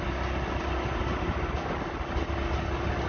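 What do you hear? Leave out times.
A vehicle engine running steadily with road noise while driving, a steady low rumble with a faint constant hum.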